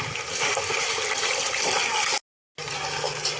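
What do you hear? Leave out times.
Low outdoor ambience on open water: an even hiss with scattered small clicks.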